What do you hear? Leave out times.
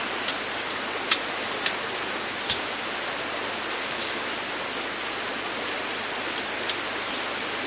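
Steady rush of a shallow rocky stream, with scattered light clicks and knocks from a metal folding camp table being unfolded and assembled.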